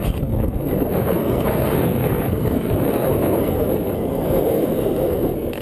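Wind buffeting the helmet-mounted camera's microphone high on a tower: a steady, rough rumble that eases briefly near the end.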